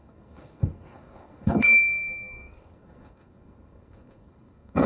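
A hard object knocked once, a sharp clink about two seconds in with a high ringing tone that fades within a second. A brief noisy rustle near the end.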